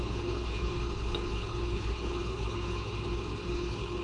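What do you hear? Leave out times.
Steady low hum and whir of running machinery.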